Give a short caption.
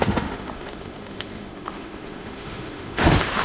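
A chainsaw running steadily, fairly faint, under close clicks and rustling from climbing up through pine branches.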